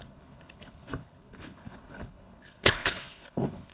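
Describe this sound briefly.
Makita pneumatic nailer firing nails into MDF.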